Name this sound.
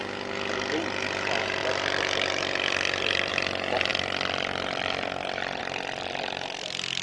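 aircraft engine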